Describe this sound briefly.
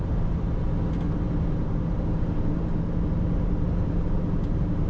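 Tractor-trailer tanker truck driving, heard from inside the cab: a steady diesel engine drone with road and tyre noise.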